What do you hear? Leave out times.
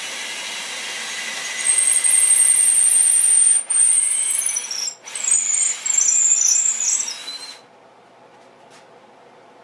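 Power drill boring pickup-wiring access holes through a solid wooden guitar body with a long bit, running steadily with its pitch slowly rising.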